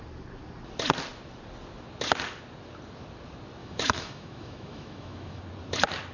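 Four arrows striking a bag archery target one after another, each a short, sharp thwack, the strikes a second or two apart.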